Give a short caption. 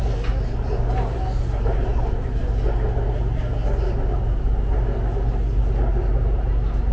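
Interior of a moving BTS Skytrain carriage: the steady low rumble of the elevated train running along its track, with faint passenger voices in the background.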